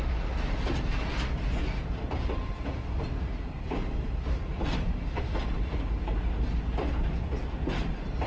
Train from Lamy to Santa Fe